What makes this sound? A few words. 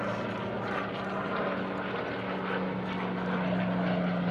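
propeller aircraft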